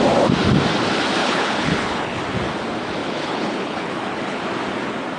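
Blizzard wind blowing in a steady rush that swells about a second in, then eases. Near the start, two or three low thumps of wind buffet the microphone.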